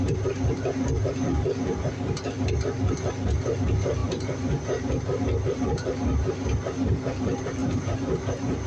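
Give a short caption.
Washing machine running: a continuous, uneven churning of low pulses, with a few faint clicks.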